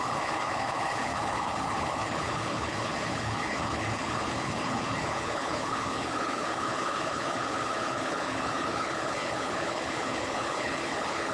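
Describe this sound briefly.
Handheld hot-air blower switching on and running steadily, drying wet paint on a wooden cutout; its sound swells and dips a little as it is moved about.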